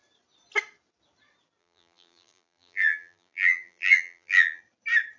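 Junglefowl calling: two short, sharp calls near the start, then a run of five calls about half a second apart.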